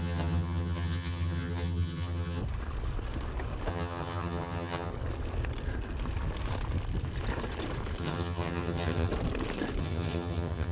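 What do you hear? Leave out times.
Mountain bike riding fast down a dirt trail: heavy wind rumble on the microphone over tyre noise on dirt and stones, with frequent knocks and rattles from the bike.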